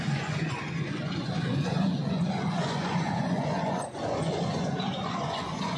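A steady low engine hum, with a brief dip just after three and a half seconds in.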